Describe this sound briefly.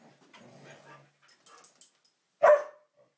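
A Siberian Husky and a Samoyed barking and growling at each other in a friendly play fight. The barks come in quick runs with short pauses.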